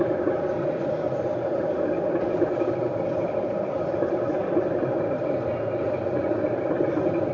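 Model train running on an exhibition layout: a steady hum of fixed pitch over a rough rattling noise, holding the same level throughout.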